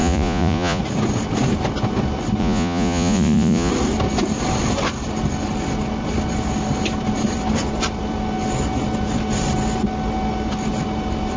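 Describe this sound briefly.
MIG welding arc crackling and buzzing in three short welds.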